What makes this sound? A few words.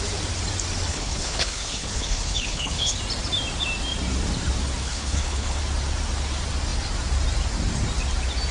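birds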